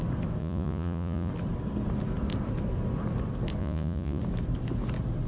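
Steady low hum and rumble of background noise in a large indoor concourse, with a few scattered sharp clicks about a second or more apart.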